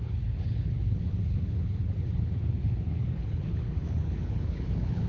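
Steady low rumble of street traffic, cars and motor scooters going by.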